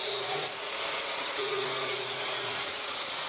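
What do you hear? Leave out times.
Angle grinder running with a steady high whine and a harsh rasp as its disc grinds the edge of a steel mower blade.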